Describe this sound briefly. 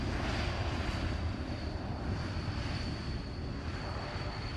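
Airbus A321neo jet engines during a landing: a steady jet sound grows louder through touchdown into a loud rush on the rollout, with a high steady whine over it.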